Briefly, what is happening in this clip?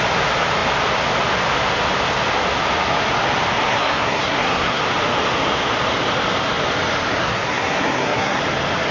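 Steady city street traffic noise, vehicles and trucks running.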